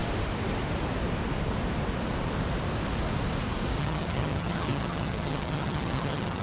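Steady rush of falling and running water from the Wulai Waterfall and the river in the gorge below.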